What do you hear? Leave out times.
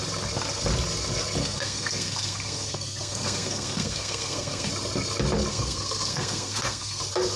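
Kitchen tap running steadily into a stainless steel sink while a plastic washing machine detergent drawer is rinsed by hand under it, with frequent irregular knocks and clatters of the plastic against the sink.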